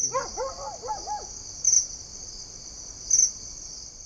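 Crickets chirping in a steady high trill that swells louder twice, about a second and a half apart, with a few short bird calls in the first second and a half.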